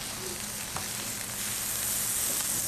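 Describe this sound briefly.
Egg batter and toppings sizzling steadily on a flat-top griddle, with metal spatulas scraping and tapping on the steel plate in short sharp clicks.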